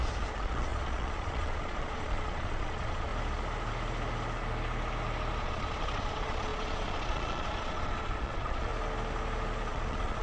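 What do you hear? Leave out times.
Heavy rotator tow truck's diesel engine running steadily.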